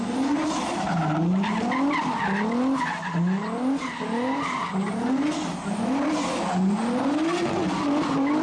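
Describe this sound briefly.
Turbocharged 1JZ straight-six of a Toyota Chaser JZX100 revving hard.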